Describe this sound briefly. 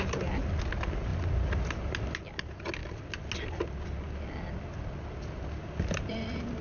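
A handbag being unpacked: rustling of its fabric dust bag and wrapping.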